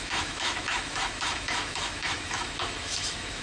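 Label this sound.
lathe steady rest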